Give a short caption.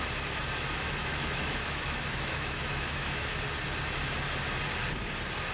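A 1986 KME fire engine's engine running steadily at idle: a loud, even drone with a low hum that does not change speed.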